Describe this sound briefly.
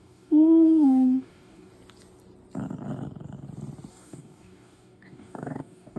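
Shih tzu puppy growling in several short rough bouts while its mouth is handled.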